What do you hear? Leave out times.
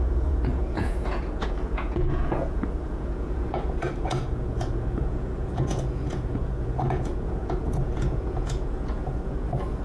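Scattered clicks and clanks as a KitchenAid Classic Plus stand mixer is set up: the flat beater fitted onto its shaft and knocking against the stainless steel bowl.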